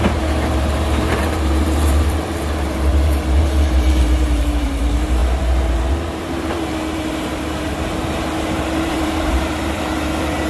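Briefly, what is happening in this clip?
Heavy diesel engine of construction machinery running steadily at high revs.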